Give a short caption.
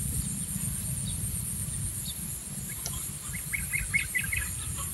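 Outdoor ambience: a steady low rumble and a constant high-pitched whine throughout.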